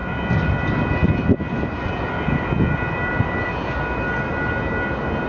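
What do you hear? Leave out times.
Amtrak Superliner passenger cars rolling past on steel wheels, with a dense rumble and frequent clanks over the rail joints. A grade-crossing warning bell rings steadily throughout.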